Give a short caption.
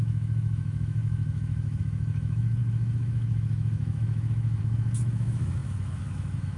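Car cabin noise while driving: a steady low engine and road drone.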